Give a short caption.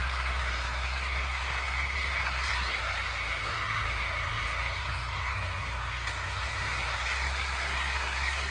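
Diesel farm tractor engine running steadily, a constant low drone with a hiss of higher noise over it.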